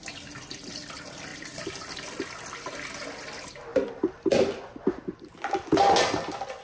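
Running water, a steady pour at first, turning into louder, uneven splashing from about three and a half seconds in.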